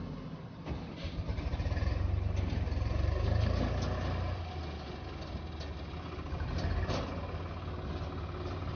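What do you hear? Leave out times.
A farm tractor's diesel engine running close by as it tows a tipping trailer through mud.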